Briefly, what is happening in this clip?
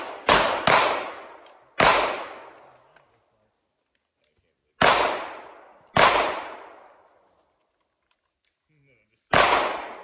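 Handgun shots from several shooters firing at once.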